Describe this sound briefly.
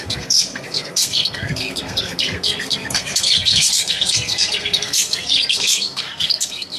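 A flock of budgerigars chattering.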